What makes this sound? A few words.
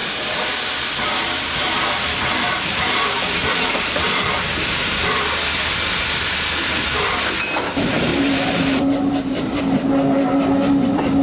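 steam train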